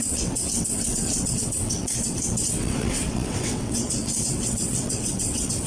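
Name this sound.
scissors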